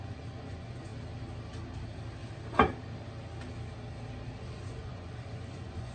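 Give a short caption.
Steady low rumble while a porcelain toilet is wiped down with disinfecting wipes.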